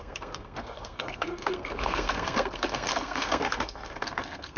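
Clear plastic packaging tray crackling and clicking as an action figure is worked out of it by hand, the clicks growing denser and louder about two seconds in.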